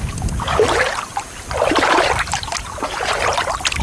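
Bare feet wading in shallow lake water, splashing and sloshing in a few irregular bursts as they step and rinse.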